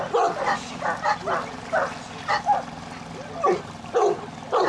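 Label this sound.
dog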